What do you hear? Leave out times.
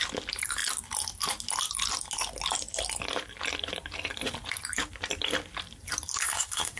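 A person chewing raw beef (yukhoe) close to the microphone.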